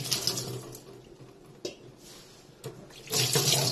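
Water running from a tap onto raw chicken pieces being washed in a pan, in two spells: one already running that fades out about a second in, another starting about three seconds in.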